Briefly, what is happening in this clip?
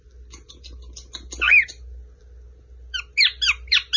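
Lutino cockatiel chattering: a few short bursts of twittering.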